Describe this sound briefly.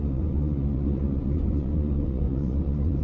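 Steady cabin noise of an Airbus A320-200 on approach to landing, heard inside the cabin over the wing: an even, deep rumble of engine and airflow.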